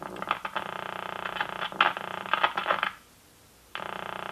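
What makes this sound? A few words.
radio speaker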